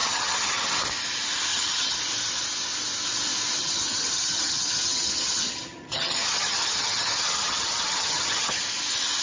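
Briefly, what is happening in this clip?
XP45 plasma cutter on a CNC table, hissing steadily with air and arc as it cuts steel box section.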